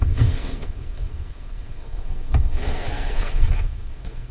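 Metal meat mallet pressed down into cubed kinetic sand, twice: each time a soft thud with a crunchy, crumbling hiss as the cut sand cubes collapse, the second one about halfway through starting with a sharp click.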